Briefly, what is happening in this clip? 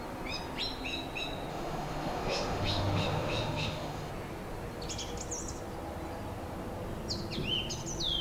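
Garden songbirds singing: short, repeated phrases of high chirps and trills coming one after another.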